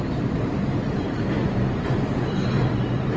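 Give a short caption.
New York City subway trains in an underground station: a steady train noise with a constant low hum, and short high-pitched wheel squeals a few times.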